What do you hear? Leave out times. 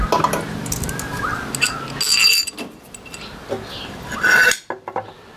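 Light clinks and a ringing chink from a steel threaded rod being handled.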